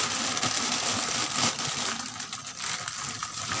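Black plastic bag crinkling and rustling as long beans are shaken out of it into a bucket, with the beans rustling against each other.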